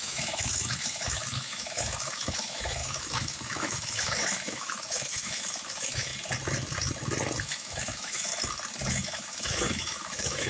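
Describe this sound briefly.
Electric hand mixer running, its twin beaters whipping thick buttercream in a bowl to beat in a drop of pink food colour. The motor runs steadily under a churning noise, with frequent clicks of the beaters.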